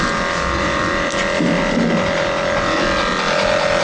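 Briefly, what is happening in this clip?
Electric dog grooming clippers running with a steady hum while shaving a matted coat.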